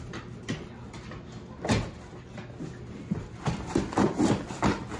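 Plastic shopping bag crinkling and rustling as toys are pulled out of it: a sharp crackle about two seconds in, then a run of crackles near the end.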